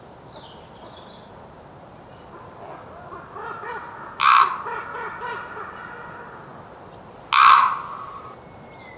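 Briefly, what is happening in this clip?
Common raven calling: four loud, abrupt calls spread out, with a few shorter ones and quieter runs of rapid rattling notes between them.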